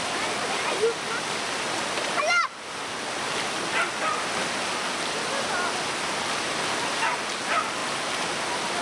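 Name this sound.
river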